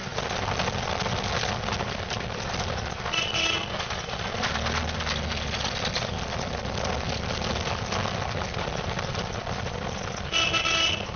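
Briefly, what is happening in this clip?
Riding inside an auto-rickshaw in busy street traffic: the rickshaw's engine and road noise run steadily while vehicle horns toot several times.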